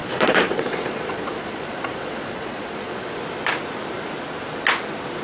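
A handful of short, sharp clicks and taps, a second or more apart, from wooden toothpicks being cut with a hobby knife and the knife and cut pieces set down on a plastic cutting mat. Otherwise near silence.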